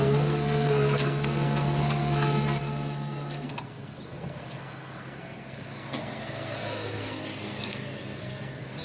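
JCB 3DX backhoe loader's diesel engine running close by at a steady pitch. About three and a half seconds in it cuts off abruptly to a quieter roadside background with passing traffic.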